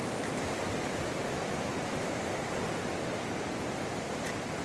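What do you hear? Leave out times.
Heavy surf breaking on a rough sea, mixed with wind.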